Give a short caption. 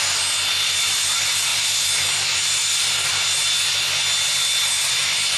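Hawker 800XP business jet's twin Honeywell TFE731 turbofans whining steadily at low taxi thrust as it rolls past, with a high, even whistle over a rushing hiss.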